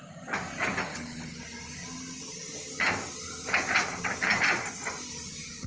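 Tracked excavator's diesel engine running steadily, with a series of sharp metallic clanks and knocks from the bucket and arm at work: two about half a second in, then a cluster about three to five seconds in.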